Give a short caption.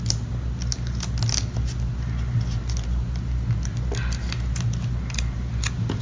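Holographic sticker paper being peeled from its backing and pressed onto a small metal cowbell by hand: scattered soft crinkles and clicks over a steady low hum.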